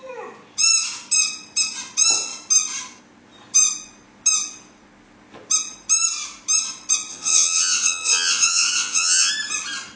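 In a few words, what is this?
squeaky toy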